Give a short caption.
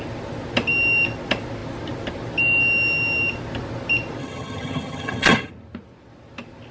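Multimeter continuity beeper sounding as test probes touch outlet and switch terminals.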